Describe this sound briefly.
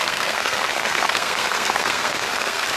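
Heavy rain falling steadily: an even hiss of many fine drops that holds at one level throughout.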